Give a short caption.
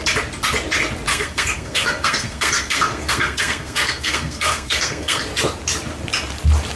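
A cat licking a dog's fur.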